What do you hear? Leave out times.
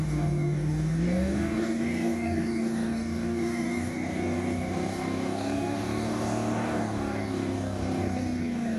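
Jeep Wrangler's supercharged Hemi V8 revving hard under load as it pulls a stuck box truck through deep snow on a recovery strap.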